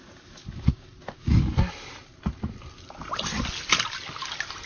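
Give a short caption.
A series of low thumps and rumbles.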